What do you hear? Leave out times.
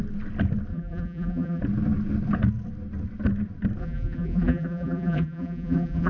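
Water rushing along the hull of a Windrider Rave trimaran under sail, with wind buffeting the boat-mounted camera's microphone in a loud, steady rumble. Frequent sharp ticks of spray hit the camera.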